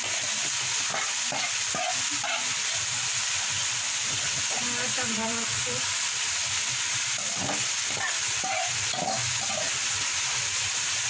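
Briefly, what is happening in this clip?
Shrimp and radish greens sizzling in hot oil in a frying pan, with a spatula scraping and tapping the pan now and then as they are stirred.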